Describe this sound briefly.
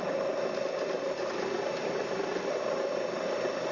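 Grinding machine running steadily under load.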